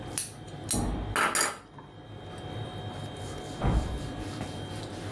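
A few sharp clinks of a china plate and metal kitchen utensils being handled and set down on a granite countertop, the loudest about one and a half seconds in, then a soft low thump about four seconds in.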